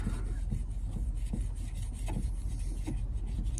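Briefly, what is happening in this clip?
Solvent-dampened cotton swab scrubbing old varnish off a fine wood veneer.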